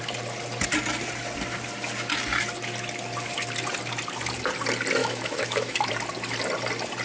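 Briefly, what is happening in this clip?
Water rushing down a vibrating sluice over hex-cell riffle mats.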